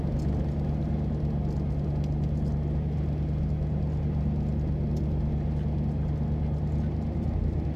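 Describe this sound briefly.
A car's engine and road noise heard from inside the cabin while driving on a snow-covered road.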